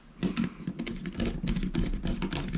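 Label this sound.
screwdriver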